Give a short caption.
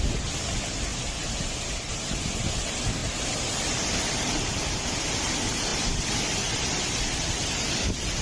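Cyclone wind and heavy driving rain: a loud, steady rush of noise, with gusts buffeting the microphone.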